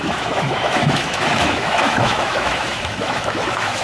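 Two children swimming front crawl in a pool: steady splashing from their kicks and arm strokes.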